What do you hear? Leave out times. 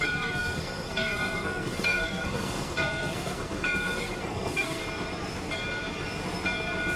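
A steam train rolling slowly past, with its locomotive bell ringing over and over in a steady rhythm above the low rumble of the wheels.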